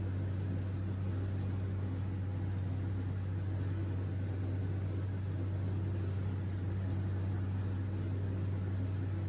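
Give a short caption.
Allis-Chalmers 7000 tractor's diesel engine running steadily under load from inside the cab, driving a PTO mower-conditioner through hay.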